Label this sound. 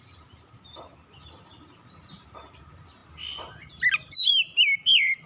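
magpie-robin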